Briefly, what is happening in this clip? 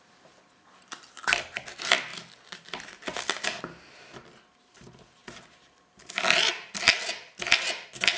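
Bell pepper being cut up with a knife on a plastic cutting board: irregular crisp crunching and scraping strokes.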